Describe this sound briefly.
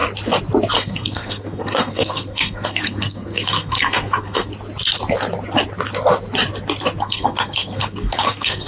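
Close-miked wet chewing and mouth smacks from eating soft stuffed green eggplant with rice, a dense run of irregular sticky clicks. A faint steady low hum lies underneath.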